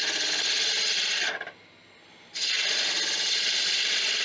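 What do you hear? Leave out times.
Hand-held turning tool cutting into wood spinning on a Laguna wood lathe.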